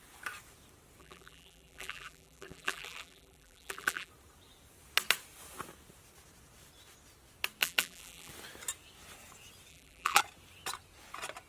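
Metal spoon stirring and scraping inside a metal camping pot, with irregular sharp clinks of spoon on pot, the loudest about ten seconds in.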